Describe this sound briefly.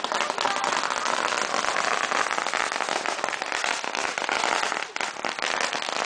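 Firecrackers going off on the ground in a rapid, continuous crackle of small bangs.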